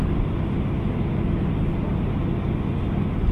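Airbus A319 cabin noise while taxiing after landing: a steady low rumble of the engines at idle with a faint steady hum, and a brief low thump about three seconds in.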